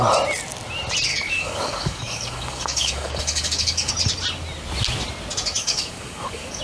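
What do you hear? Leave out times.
Outdoor ambience of small birds chirping and tweeting in short scattered calls.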